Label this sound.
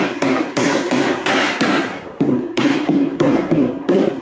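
rubber mallet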